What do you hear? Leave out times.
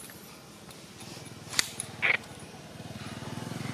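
A motor vehicle's engine approaches.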